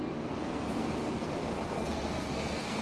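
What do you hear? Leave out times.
Berlin U-Bahn F-type train at a platform.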